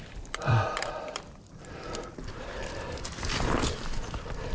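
Trekking pole tips clicking on rock and boots scuffing and scraping on gritty, slick trail dirt, with three sharp clicks in the first second and a half.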